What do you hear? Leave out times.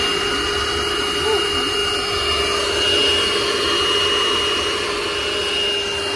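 Corded vacuum cleaner running steadily while vacuuming a car's interior, its motor giving a constant high whine over a steady rush of air.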